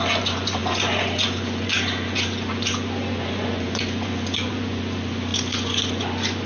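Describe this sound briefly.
A person chewing and biting grilled prawn and seafood close to the microphone: irregular wet smacking and crunching clicks, over a steady low hum.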